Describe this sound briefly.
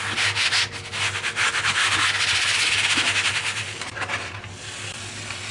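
A hand rubbing the back of a sheet of printmaking paper laid over an inked Gel Press gelatin-style printing plate, rapid dry back-and-forth strokes that burnish the paint onto the paper to pull a monoprint.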